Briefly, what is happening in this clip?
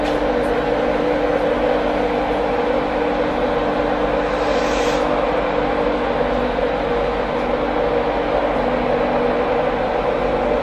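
Class 91 electric locomotive running close by: a loud, steady electrical and fan hum with a few held tones.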